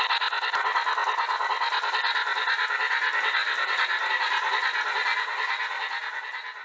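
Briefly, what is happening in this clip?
HO scale Reading T-1 model steam locomotive running on the track under DC power, loud, with a steady dense running noise.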